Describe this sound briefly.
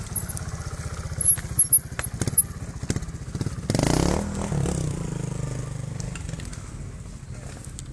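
Trials motorcycle engines running.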